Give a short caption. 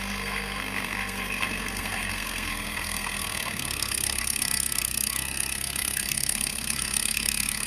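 Diesel engines of a Cat crawler excavator and a small crawler bulldozer running steadily while they work, the engine note rising and falling several times under load.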